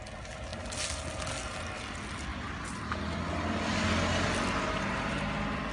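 A dog digging in dry soil, with faint scratching clicks, over a low rumble that grows louder about halfway through.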